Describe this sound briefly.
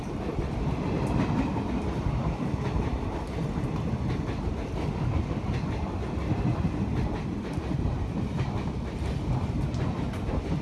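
Indian Railways ICF passenger coaches passing close on the adjacent track: a steady loud rumble with wheels clacking over rail joints.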